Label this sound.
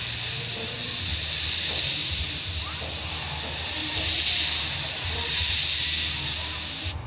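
airbrush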